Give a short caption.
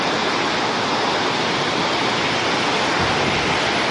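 Silence.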